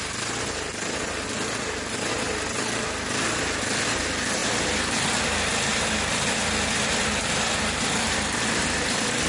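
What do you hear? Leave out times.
Tecumseh 8 hp single-cylinder four-stroke engine on a snowblower, idling with a surging idle, its speed swelling and sagging. It surges hard enough to rock the machine on its wheels, a carburettor fault that the owner suspects comes from a clogged passage behind one carb screw.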